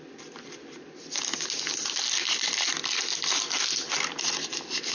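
Foil wrapper of a baseball trading-card pack being torn open and crinkled by hand, starting about a second in.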